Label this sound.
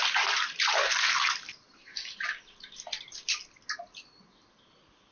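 water splashing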